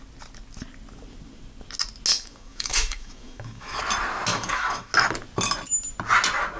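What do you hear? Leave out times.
Small screwdriver tightening a screw into a steel Kryptonite KS72 padlock body while the lock is handled, giving light metallic clicks and scraping.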